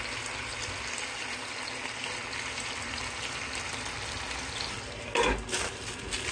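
Chicken, carrots and green peppers sizzling steadily in a frying pan. About four and a half seconds in, a loud clank as a glass lid is set down on the pan.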